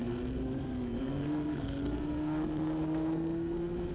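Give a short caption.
Rotax Junior Max 125cc two-stroke kart engine at racing speed, heard from on board the kart.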